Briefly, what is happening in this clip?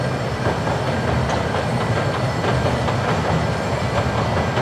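Narrow-gauge steam train running across a bridge.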